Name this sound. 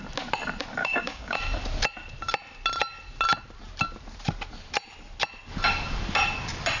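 pouring oil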